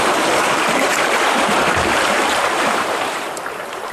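Water rushing along the hull of a canoe moving across the lake, a steady hiss that falls away about three seconds in to softer water sounds with a few small ticks.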